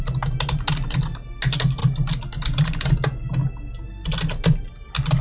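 Typing on a computer keyboard: a quick, uneven run of key clicks, with a short pause about three and a half seconds in.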